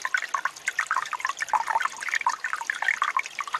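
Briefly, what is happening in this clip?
Shallow mountain stream trickling over stones and gravel: a steady run of small gurgles and drips.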